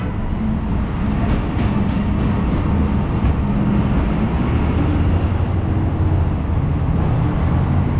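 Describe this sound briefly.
Steady city street traffic noise of passing cars.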